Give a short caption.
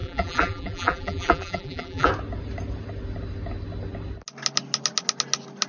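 Knife chopping button mushrooms on a wooden cutting board.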